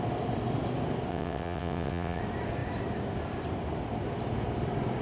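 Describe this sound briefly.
Steady outdoor background noise, a constant low rumble with hiss.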